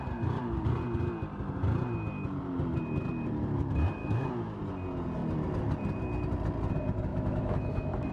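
Ski-Doo XRS 800 E-TEC two-stroke snowmobile engine running, its revs rising and falling as the throttle is blipped. A high warning beeper sounds about once a second throughout, the beep a snowmobile gives when it is in reverse.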